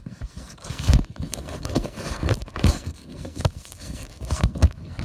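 Irregular knocks, thumps and rustling of handling close to the microphone, as the phone and paddle are moved about on a plastic sit-on-top kayak.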